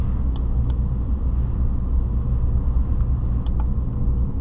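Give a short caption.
Computer mouse clicks, single sharp clicks at irregular intervals, sometimes two in quick succession, over a steady low hum.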